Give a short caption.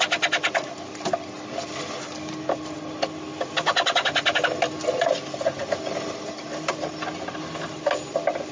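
Hand plane working the edge of a board clamped in a wooden bench vise: three bursts of rapid ticking, a short rasping stroke.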